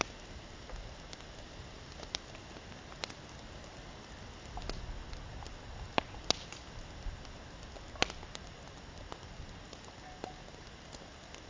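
Cooking fire crackling: irregular sharp pops over a steady hiss. A few light clinks come from a wooden utensil working in a stainless steel bowl.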